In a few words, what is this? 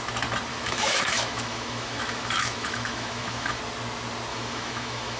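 metal bracket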